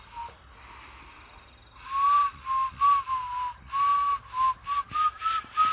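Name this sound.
whistling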